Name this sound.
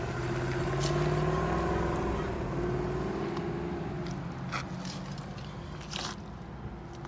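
vehicle engine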